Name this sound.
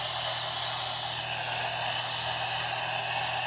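radio static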